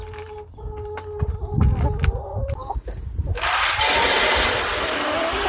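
Hens feeding: sharp pecking taps on feed in a plastic bucket, with a low, drawn-out hen call. About three and a half seconds in, a loud steady rushing pour starts as a bucket is tipped out into a feeder, while the hens keep calling over it.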